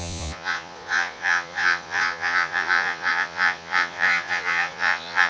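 Domestic duck quacking in a rapid, even series of short calls, about three a second. The first moment before it is a brief low rumble.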